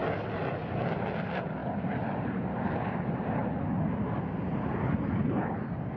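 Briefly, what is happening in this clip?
F-16 Fighting Falcon's Pratt & Whitney F100 turbofan running through a flying display.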